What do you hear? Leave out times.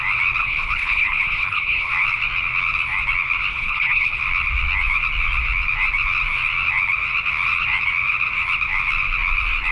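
Dense chorus of many Pacific tree frogs calling over one another without a break.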